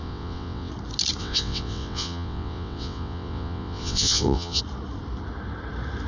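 Australian one-dollar coins clinking together in the fingers: a quick cluster of sharp metallic clinks about half a second in, a couple of single clinks, then another cluster around three and a half seconds in with a soft low thump just after it.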